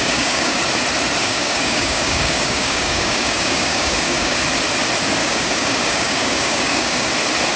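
Steady rushing and splashing of a small waterfall falling into a shallow pool.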